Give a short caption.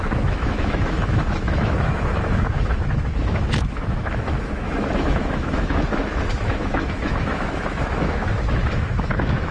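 Mountain bike riding a dirt trail: a steady rumble of wind buffeting the camera microphone and tyres on the ground.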